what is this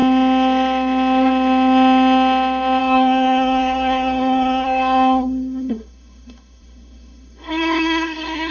viola multisample 1 CEG 4 octaves no EQ
i am playing on a viola softly on C E and G across 4 octaves without applying EQ recorded with a dynamic microphone in my room with a computer using my hands to play the instrument
bow, strings, viola